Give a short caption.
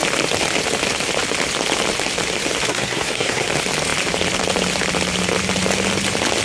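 Steady rain: an even hiss with a dense, constant scatter of individual drops striking a surface.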